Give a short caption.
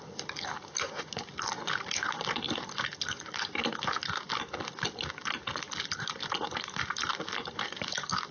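Close-miked chewing of raw croaker (민어), a dense, irregular run of small mouth clicks and bites that goes on without a break.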